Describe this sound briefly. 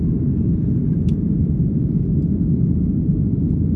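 Aircraft cabin noise in flight: a loud, steady, deep rumble of engines and airflow.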